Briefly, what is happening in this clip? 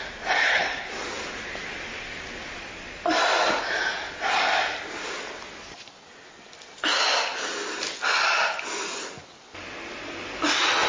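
A woman breathing hard.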